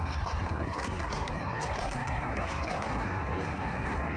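Steady noise of wind and flowing river water, with faint scattered ticks.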